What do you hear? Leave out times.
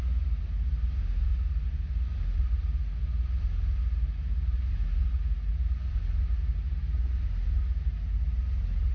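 1981 DeLorean DMC-12's 2.85-litre PRV V6 idling steadily after a cold start, heard from inside the cabin as a deep, even rumble.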